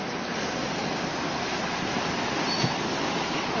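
Dense, steady rush of splashing water as a large school of dolphins stampedes through the surface close to the boat.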